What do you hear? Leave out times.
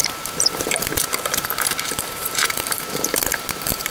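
Fast-forwarded sound of assembling an IKEA Hemnes daybed by hand: a dense, rapid run of high-pitched clicks, taps and squeaks from screwdriving and handling the panels.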